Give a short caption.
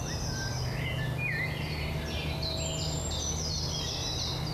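Woodland birdsong: several birds singing at once, in overlapping chirps, trills and gliding notes over a faint steady low hum.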